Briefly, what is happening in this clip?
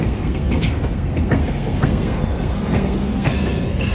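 Diesel freight train rolling past, growing steadily louder, its wheels clicking over rail joints.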